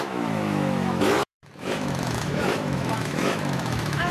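Drag-race motorcycle engine revving in repeated short throttle blips, roughly one a second, with a brief drop to silence about one and a half seconds in.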